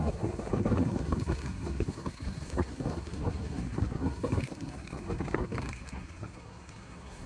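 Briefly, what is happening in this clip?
Wind buffeting the microphone of a moving bicycle rider, gusting unevenly, over a low rumble from the bike rolling across brick paving.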